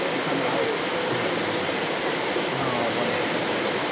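Steady rushing of a shallow river flowing over rocks, with faint voices in the background.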